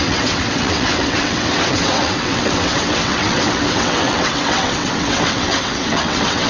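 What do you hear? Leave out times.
Freight train hauled by a series 276 electric locomotive, with steel-coil wagons, passing close by: a steady rumble of wheels on rail with a rapid run of clicks over the rail joints.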